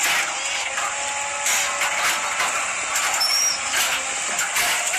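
JCB 3DX backhoe loader working: its diesel engine runs steadily under load as the backhoe arm digs, with irregular clanks and scrapes from the bucket and arm in the soil.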